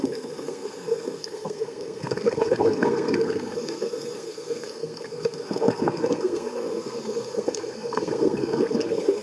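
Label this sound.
scuba bubbles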